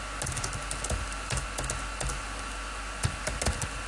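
Typing on a computer keyboard: a dozen or so sharp key clicks at irregular spacing, some in quick runs.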